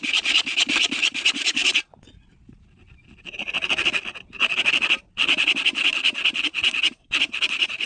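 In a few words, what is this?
hand saw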